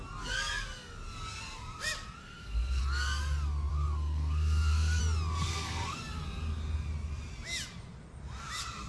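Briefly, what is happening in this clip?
FPV racing quadcopter's motors and propellers whining as it flies the gate course, the pitch sweeping up and down with each throttle change and turn, in repeated swells.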